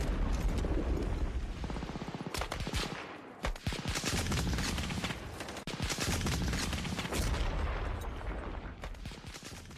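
Battle sounds: rapid machine-gun fire and rifle shots over a deep rumble of explosions, with short lulls, dying away near the end.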